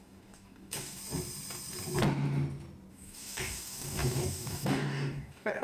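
A homemade plasma-gun Halloween prop firing four times, a bit over a second apart. Each shot is a sudden blast of hiss with a low hum under it, dying away over about a second.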